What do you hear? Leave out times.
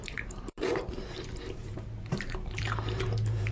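Close-miked eating by hand: fingers squishing oily mutton curry and rice against a steel plate, and mouth chewing, with a few sharp, louder smacks scattered through.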